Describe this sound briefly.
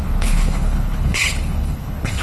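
A metal spoon stirring and scraping long beans and potatoes in a little liquid in a large metal wok.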